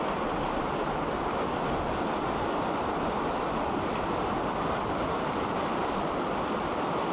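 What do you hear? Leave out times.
Steady rush of the East River's current, an even, unbroken sound of flowing water.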